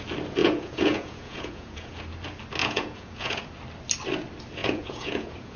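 Ice cubes being crunched and chewed in a person's mouth, a crisp crunch about every half second.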